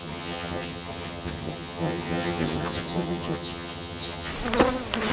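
A flying insect, a fly or bee, buzzing in short bursts close to the microphone about two seconds in. A single sharp click comes near the end.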